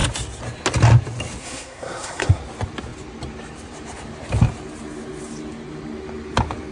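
Knocks and clunks as the stock 4Runner head unit, with its plastic center-stack bezel, is handled and turned over on a workbench. The loudest knock comes about a second in and three lighter ones follow, over a faint steady hum.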